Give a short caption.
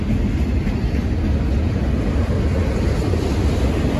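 Intermodal freight train's double-stack container cars rolling past.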